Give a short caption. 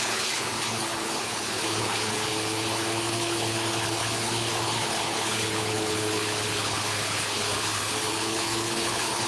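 Belt-driven wood sawdust machine (wood crusher) running steadily, a constant machine hum under a dense grinding hiss as wood is crushed into sawdust. The hum's pitch dips slightly a few times.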